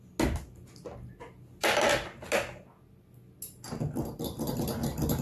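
A metal spoon knocking and clinking against a small drinking glass: a few separate sharp knocks, then rapid steady clinking from just before the four-second mark as the spoon stirs warm water into yeast.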